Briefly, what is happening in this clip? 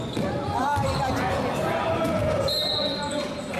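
Basketball game sounds in a gym: the ball dribbling and bouncing on a hardwood court, many short knocks throughout, over the steady chatter of spectators' voices.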